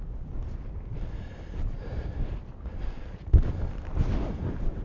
neoscenes: hiking the Continental Divide
Buena Vista, CO, USA